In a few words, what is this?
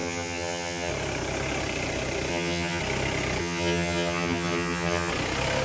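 jeep engine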